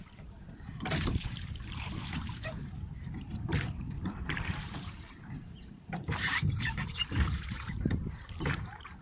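Oars of a small rowboat dipping and pulling through the water in irregular strokes, with splashing and water running off the blades.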